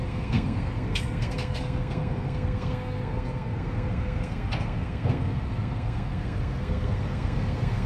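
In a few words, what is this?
crane engine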